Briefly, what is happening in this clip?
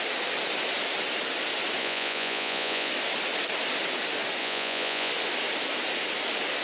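River whitewater: a large standing wave and surrounding rapids rushing steadily, with no breaks.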